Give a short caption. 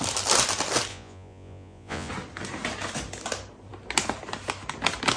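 Plastic food packets and a paper grocery bag crinkling and rustling as groceries are handled and unpacked, in irregular bursts with light knocks as items are set down.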